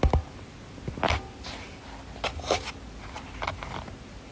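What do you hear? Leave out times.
Handling noise: a string of irregular clicks and knocks from something being moved close to the microphone.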